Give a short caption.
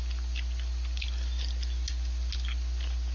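Mouth sounds of chewing tteokbokki rice cakes: faint, scattered small wet clicks at irregular intervals, over a steady low hum.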